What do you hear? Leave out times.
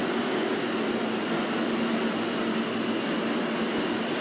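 New York City Subway R160 train pulling into an underground station: a loud, continuous rumble of the cars running over the rails.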